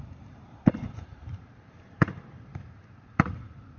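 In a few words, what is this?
basketball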